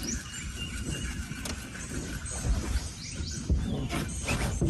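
A small bird chirping, with a few quick high notes that sweep up and down. Several knocks come near the end.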